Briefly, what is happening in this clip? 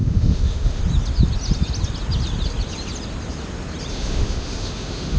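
American goldfinches twittering in a flock, many short high chirps throughout.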